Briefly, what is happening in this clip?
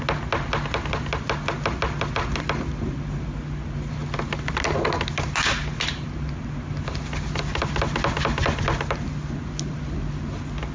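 A small handheld plastic box holding an accelerometer board, rattling and clicking as it is shaken rapidly back and forth.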